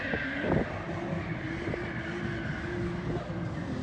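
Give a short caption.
Nissan S14 with a swapped-in RB straight-six being driven hard in a drift.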